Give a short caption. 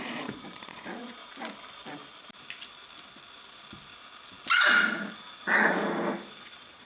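Three-week-old Wäller puppies play-fighting, giving small growls.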